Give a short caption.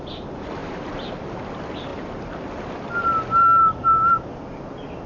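Soft, steady riverside ambience with faint, scattered bird chirps.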